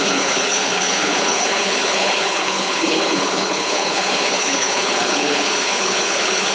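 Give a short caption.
DJI Phantom 4 quadcopter hovering, its four motors and propellers giving a steady multi-toned buzz that wavers slightly in pitch as the drone holds position.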